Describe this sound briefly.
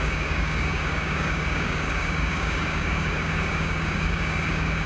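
Alpi Pioneer 200 light aircraft in cruise flight: its propeller engine runs with a steady drone under a rush of airflow over the externally mounted microphone.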